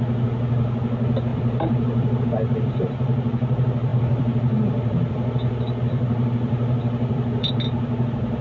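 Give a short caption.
Steady low hum throughout.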